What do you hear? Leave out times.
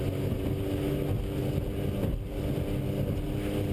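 A racing powerboat's outboard engine running hard at speed.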